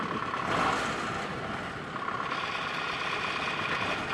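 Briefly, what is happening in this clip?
Engine of a homemade tracked rice carrier, built from a converted rice harvester, running steadily under load as it crawls over ramps and through mud. A steady high whine runs through it, and there are occasional knocks from the tracks and frame.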